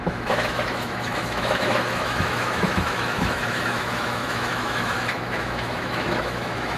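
Water running steadily from a kitchen tap while hands are washed, an even rush that starts about half a second in.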